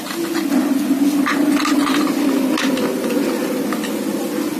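Scattered small plastic clicks and taps as batteries are fitted into a toy car's battery compartment, over a steady low hum.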